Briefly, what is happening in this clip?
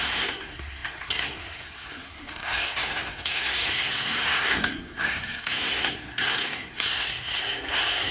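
Handheld cordless power tool fastening a metal window grill to the wall.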